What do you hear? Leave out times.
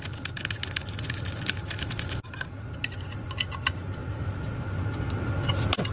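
Small steel parts, screws and hand tools clinking and tapping against metal as they are handled and fitted, over a steady low hum. The sound breaks off and changes abruptly several times.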